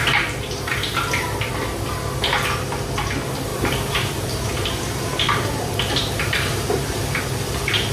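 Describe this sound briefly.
Peyek (Indonesian rempeyek cracker) batter frying in a wok of hot oil: steady sizzling with many irregular crackles and pops as spoonfuls of batter go into the oil.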